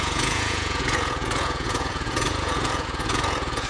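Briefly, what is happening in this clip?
Trailmaster MB200 mini bike's 196cc single-cylinder engine.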